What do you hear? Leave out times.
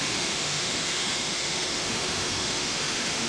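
Steady, even noise of heavy machinery running in a steel fabrication shop, with a faint steady hum under it.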